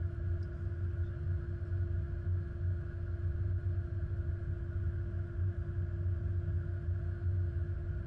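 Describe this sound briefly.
Airbus A330-200 flight deck noise while taxiing: a steady low rumble with a constant hum.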